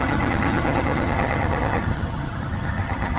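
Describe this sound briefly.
Old farm tractor engine running with a fast, even beat as the tractor moves about.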